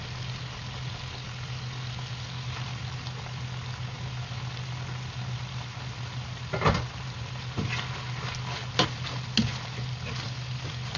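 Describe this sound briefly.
A pan of meat and vegetables frying with a steady sizzle.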